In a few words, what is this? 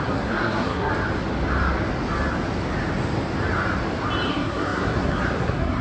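crow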